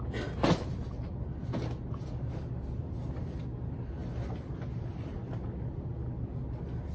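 Puppy gnawing on marrowbone biscuit treats, faint irregular clicks and crunches of teeth on the biscuit, over a steady low hum. A sharp knock sounds about a second in, and a weaker one shortly after.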